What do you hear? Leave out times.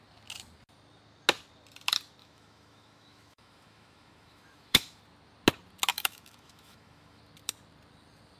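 A blade chopping small pieces of wood on a wooden block: about fourteen sharp, irregular strikes, some in quick pairs, with long gaps between them.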